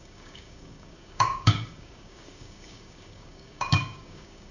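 A ladle knocking against a ceramic bowl while scooping hot chickpea broth: two short clinks close together about a second in, and one more about three and a half seconds in.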